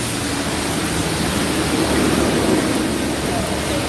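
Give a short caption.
Steady rain falling on a wet city street, an even hiss of drops on pavement.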